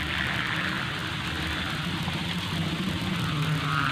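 Steady low drone of a sowangan kite hummer, a ribbon strung on a bow that vibrates in the wind, growing a little louder near the end.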